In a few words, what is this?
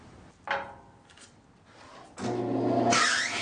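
table saw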